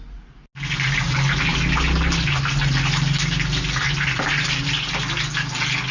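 Chicken deep-frying in hot oil: a dense, steady sizzle full of small crackles and pops, cutting in suddenly about half a second in, with a low hum underneath.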